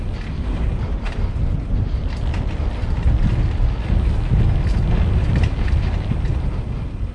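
Wind buffeting the microphone of a camera riding along on a moving bicycle, a steady low rumble. Near the end comes one brief sharp, high-pitched sound.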